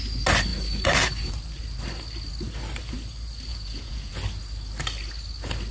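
A hoe blade chopping into dirt: two loud strikes about half a second and a second in, then lighter, irregular strikes. Through it, a steady high-pitched insect trill.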